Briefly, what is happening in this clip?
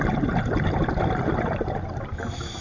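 Scuba diver breathing through a regulator, heard underwater.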